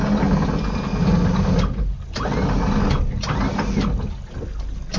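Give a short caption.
Bar Crusher 490C plate-aluminium boat running under way: a steady outboard rumble with repeated knocks of the hull through the chop and wind noise.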